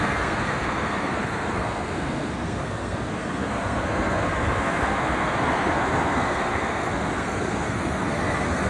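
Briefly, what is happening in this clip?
Ocean surf breaking on a beach below, a steady rushing noise that swells and eases slowly.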